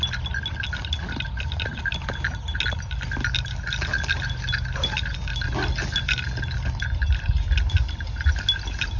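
Zebu cattle grazing, with many short irregular snaps and rustles of grass being torn and chewed, over a steady high pulsing insect drone and a low wind rumble.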